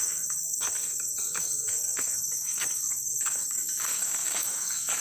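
Steady high-pitched drone of insects, with irregular footsteps on dry leaf litter as someone walks.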